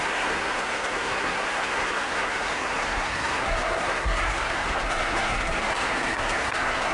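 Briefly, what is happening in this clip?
Large concert-hall audience applauding steadily, with a few short low thumps now and then.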